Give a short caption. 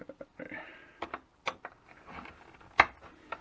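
Small metallic clicks and ticks from a precision Torx screwdriver turning out screws in a hard drive's actuator-arm assembly, with small metal parts being handled. The ticks come in irregular quick runs.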